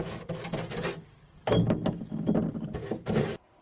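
Stiff paintbrush scrubbing rust killer onto a rusty steel floor pan in quick rough strokes, about five a second, with a short pause before more strokes; the sound cuts off suddenly near the end.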